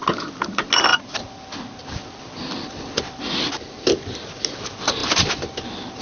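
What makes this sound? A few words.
drill press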